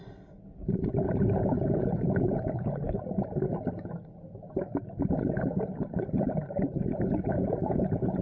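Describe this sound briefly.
Scuba diver breathing through a regulator underwater.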